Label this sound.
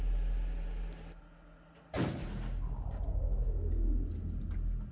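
shotgun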